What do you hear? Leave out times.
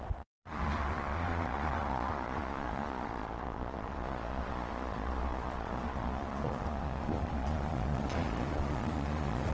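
City buses passing and pulling away on a street, their diesel engines and tyres running over general traffic noise.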